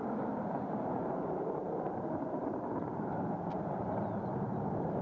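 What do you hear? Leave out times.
B-1B Lancer's four F101 afterburning turbofans, a steady, loud jet noise as the bomber flies away.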